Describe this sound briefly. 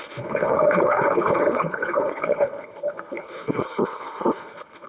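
Scuba diver breathing through a regulator underwater.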